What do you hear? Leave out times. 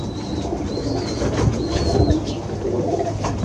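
Pigeons cooing, several voices overlapping in a steady low warble.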